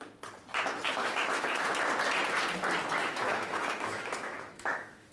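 Audience applauding: the clapping starts just under a second in and dies away near the end.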